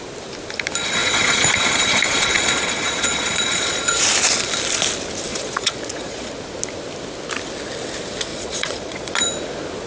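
Spincast fishing reel being cranked in, a steady whir lasting three to four seconds, followed by scattered sharp clicks and taps from handling the reel.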